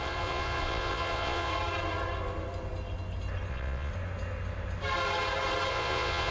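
Union Pacific locomotive's air horn sounding two long blasts as the train approaches: the first runs about three and a half seconds, the second starts about five seconds in, over a steady low rumble.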